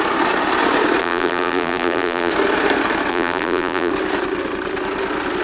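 Plastic toy bubble lawn mower pushed along concrete, its wheels and mechanism making a steady rattle.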